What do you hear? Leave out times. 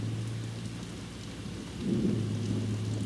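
Heavy rain falling steadily through a thunderstorm.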